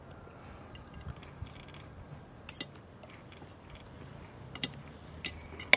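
Metal fork and knife clinking and scraping against a plate while eating, about half a dozen sharp clinks from midway on, the loudest just before the end.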